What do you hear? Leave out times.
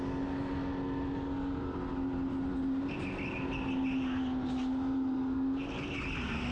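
Go-kart motor running hard through a lap.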